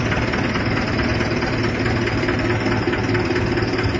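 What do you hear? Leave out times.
Mahindra 475 DI tractor's four-cylinder diesel engine running steadily at low revs.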